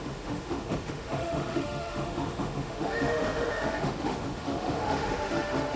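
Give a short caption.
Steam locomotive running, a steady rumble of chuffing and wheels on rails.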